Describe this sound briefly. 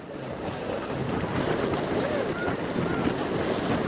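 Strong wind buffeting the microphone over choppy waves washing and breaking against a concrete shoreline, a loud, steady rush.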